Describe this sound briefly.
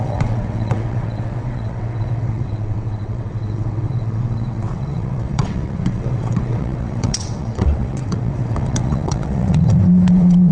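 Basketball bouncing on an outdoor concrete court: a string of sharp, irregularly spaced bounces over a steady low hum of traffic.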